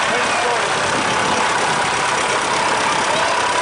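Vintage Fordson tractor engine running slowly and steadily as it passes close by, with crowd voices mixed in.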